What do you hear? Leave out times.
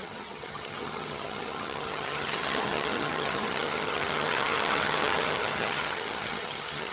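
Ocean surf washing up a shore.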